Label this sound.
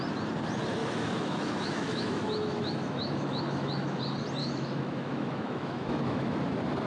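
bird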